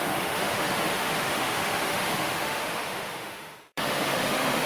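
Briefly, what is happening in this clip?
Rushing water of a rocky mountain stream tumbling over small cascades: a steady, even noise.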